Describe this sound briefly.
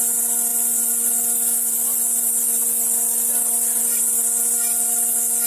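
1325 CNC stone router spindle cutting a groove into granite, a steady whine under a constant high hiss of the bit grinding the stone.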